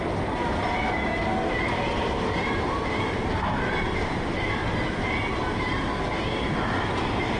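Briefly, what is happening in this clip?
Steady low rumble of background noise in an enclosed racquetball court.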